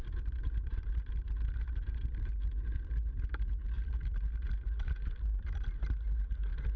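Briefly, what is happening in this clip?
Mountain bike riding noise carried through a direct-mounted GoPro: the 29er's tyres crunching over snow and leaf litter and the suspension working, heard as a loud, steady rumble with many small clicks and knocks.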